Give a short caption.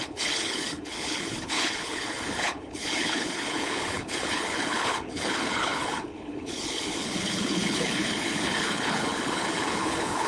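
A gouge cutting the spinning wooden workpiece on a wood lathe: a dense rasping hiss of shavings being peeled off, broken by many brief pauses as the tool is lifted off the wood, with the lathe still running underneath.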